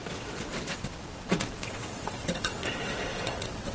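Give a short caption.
Small hand pick scraping and clicking against the steel parts of a forklift power steering cylinder while working at an O-ring: faint scratching with a few sharp, irregular clicks.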